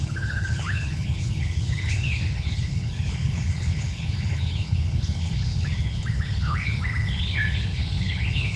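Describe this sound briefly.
Birds chirping: many short overlapping calls over a steady low rumble.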